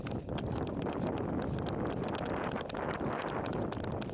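Running footsteps on dry grass and dirt, a quick uneven run of knocks and clicks, over wind buffeting the microphone of a camera carried on the move.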